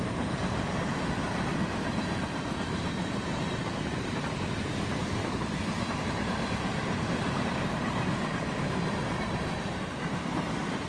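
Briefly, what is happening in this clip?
Union Pacific freight train passing at speed.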